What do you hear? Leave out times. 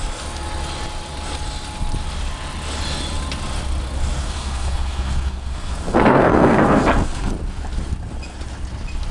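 Bicycle jolting over a rough, broken tarmac path: constant rattling and knocking from the bike and its mounted camera, with wind rumble on the microphone. A single sharp knock.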